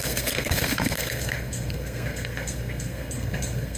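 Thin plastic produce bags crinkling and rustling as they are handled, a short run of rustles and clicks in the first second and a half, then only faint room tone.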